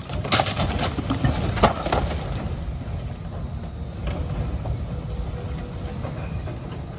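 Excavator tearing into a building's roof: a burst of cracking and crashing debris lasting about two and a half seconds, with a few weaker cracks later. Under it runs the excavator's steady low diesel engine rumble.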